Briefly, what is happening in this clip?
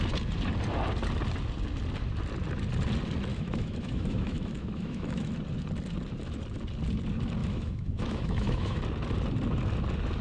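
Mountain bike riding fast down a dry dirt trail: wind buffeting the microphone over the rumble of tyres rolling on dirt, with the bike rattling and sharp knocks now and then over bumps.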